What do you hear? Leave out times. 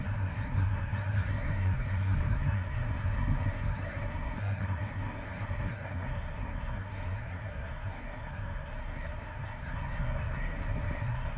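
A car pulling away and driving on a wet, slushy road.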